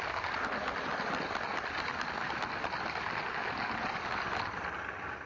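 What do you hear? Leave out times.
Motorised LEGO train running on plastic track, heard close up from a camera riding on it: a dense rattle of wheels and motor, thick with rapid clicks.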